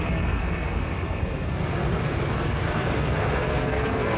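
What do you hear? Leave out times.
Diesel farm tractors towing carnival floats drive slowly past, their engines running steadily.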